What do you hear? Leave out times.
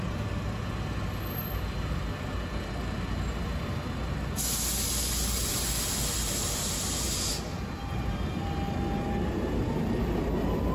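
Rubber-tyred articulated electric tram-bus.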